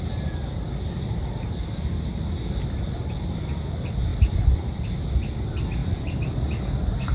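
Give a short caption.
Outdoor dusk ambience: a steady low background rumble with scattered faint bird chirps.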